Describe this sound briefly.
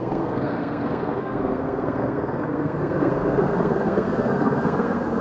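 Helicopter flying low overhead: a steady drone from its engine and rotor, its pitch slowly bending as it passes.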